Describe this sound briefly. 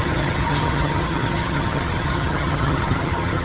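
Vehicle engines running with a steady low rumble, as a pickup is driven down a car-carrier ramp.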